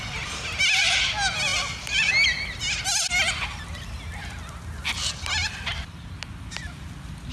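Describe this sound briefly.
A flock of corellas screeching.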